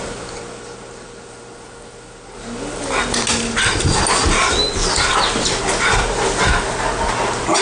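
A Saint Bernard and a small dog at play, with short barks, yips and whines mixed with scuffling knocks, starting about two and a half seconds in after a quiet start.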